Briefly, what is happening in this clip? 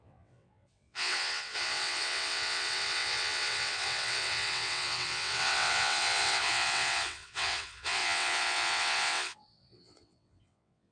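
EAFC cordless battery pressure washer running, its pump motor whining under the hiss of the water jet spraying onto an evaporator core's metal fins.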